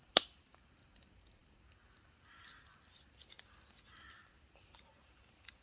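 A single sharp click about half a second in, over a faint steady background with a few soft rustles.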